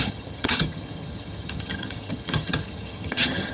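Plastic pry pick working along the seam of a laptop's plastic bottom cover, with a few faint, scattered clicks as the cover's snap clips come loose.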